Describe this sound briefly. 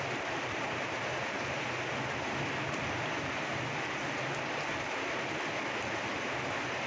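Steady rain falling on broad garden leaves and grass, an even hiss of drops.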